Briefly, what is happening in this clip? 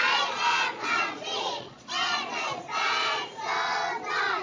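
A group of children chanting loudly in unison, in short shouted phrases with brief pauses between them.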